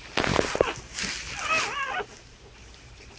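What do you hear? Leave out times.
Newborn poodle puppy crying.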